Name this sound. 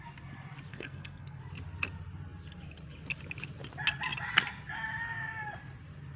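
rooster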